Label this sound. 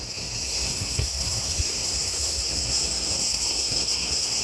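cicadas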